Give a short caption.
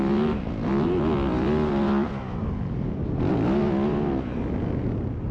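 Motocross dirt bike engine on a dirt track, heard up close from the bike, its pitch repeatedly rising under throttle and falling off as the rider rolls off.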